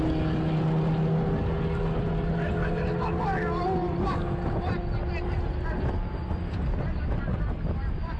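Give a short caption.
Race car engine at speed, heard from inside the open, caged cockpit with heavy wind noise. The engine holds a steady note.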